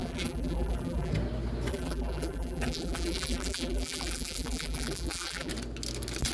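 Foil wrapper of a hockey card pack crinkling and tearing as it is handled and opened, with irregular crackles that grow denser and sharper through the middle and latter part.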